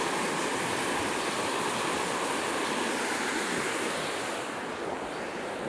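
Shallow creek rushing over rocks, a steady rushing noise that turns a little duller about five seconds in.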